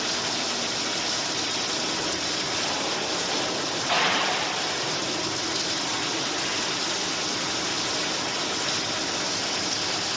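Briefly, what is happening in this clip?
Steady hiss with a faint low hum from a running Powerjet DP1700 two-platen injection molding machine on the factory floor.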